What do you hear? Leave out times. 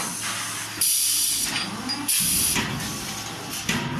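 CNC hydraulic die forging hammer striking hot turnbuckle blanks.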